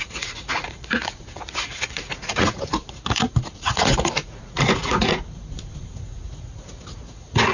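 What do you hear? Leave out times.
Glossy slime being worked and stretched by hand, giving sticky crackles and clicking pops in irregular bursts with short pauses between.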